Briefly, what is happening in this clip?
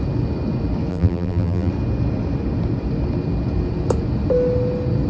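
Steady low cabin rumble of an Airbus A321 taxiing slowly on its idling jet engines.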